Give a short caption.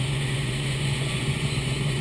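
Robinson R44 Raven II helicopter in flight, heard from inside the cabin: the steady drone of its six-cylinder Lycoming engine and rotors, a strong low hum that holds constant throughout.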